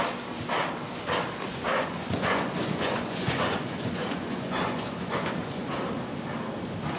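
A horse's hoofbeats in a steady canter rhythm on soft arena footing, a little under two strides a second, growing fainter about halfway through as the horse moves away.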